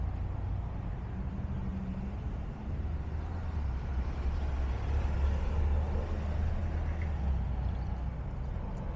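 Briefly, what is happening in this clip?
Steady city street traffic, with cars and other motor vehicles passing close by and a continuous low engine and tyre rumble.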